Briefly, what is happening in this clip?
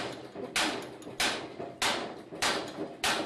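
Hammer blows on a large socket, driving the old front wheel bearing out of a steering knuckle held in a vise.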